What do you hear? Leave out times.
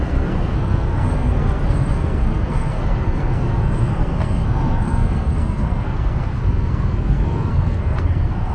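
Steady outdoor street noise dominated by motor-vehicle traffic, with faint voices in the background.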